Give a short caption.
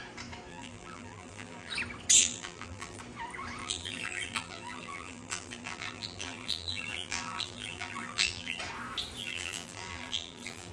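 Budgerigars chattering: a busy stream of short chirps and warbles.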